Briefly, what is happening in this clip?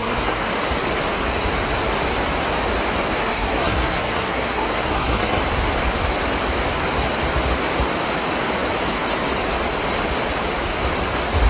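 A steady, high-pitched insect chorus over a faint outdoor hiss.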